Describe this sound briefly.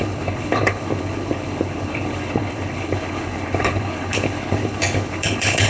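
Metal spoon clinking and scraping against a stainless steel pot while stirring leaves into boiling soup.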